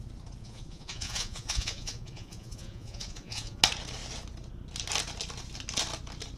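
Baseball card pack wrappers being torn open and crinkled by hand in irregular bursts, with one sharp snap about three and a half seconds in.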